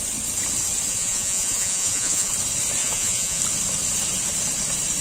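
Steady high-pitched drone of insects, with low bubbling from a pot of curry simmering over a wood fire.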